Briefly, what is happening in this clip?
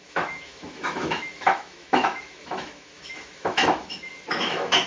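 Rummaging through a kitchen wall cupboard: an irregular run of clinks and knocks as items on the shelf are pushed about and picked up.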